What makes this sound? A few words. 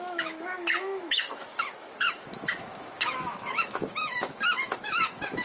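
toy car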